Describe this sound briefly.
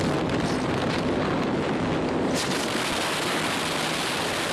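Baja 272 powerboat's engine running at speed, a steady drone under heavy wind on the microphone.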